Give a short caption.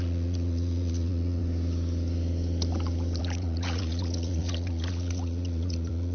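An engine running at a steady speed, a low even hum with no change in pitch. Occasional small clicks and light splashes of water sit over it.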